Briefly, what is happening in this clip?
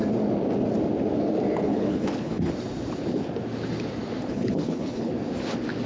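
Magnet-fishing rope being hauled in hand over hand from a small boat, with water moving along the hull and a few sharp knocks against the boat.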